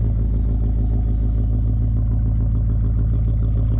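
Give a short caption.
1977 Chrysler New Yorker's 7.2-litre V8 running at a steady idle with a deep exhaust note.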